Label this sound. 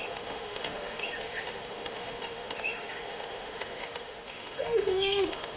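birds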